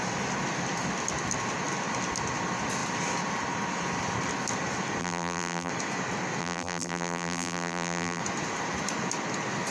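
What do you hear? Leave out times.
Model train freight cars rolling along the track: a steady running noise with light, irregular clicks of the wheels over rail joints.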